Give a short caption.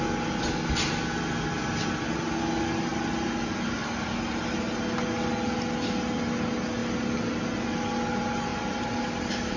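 Kunzmann BA 600 CNC milling machine running: a steady machine hum with several held tones that change pitch now and then.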